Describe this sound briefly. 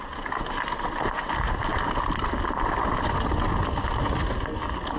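Mountain bike riding a narrow gravel singletrack: tyres crunching and the bike rattling over stones, with a steady mid-pitched whine.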